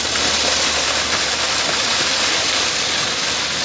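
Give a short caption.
LiuGong crawler excavator's engine running under load while the bucket works river stones and gravel.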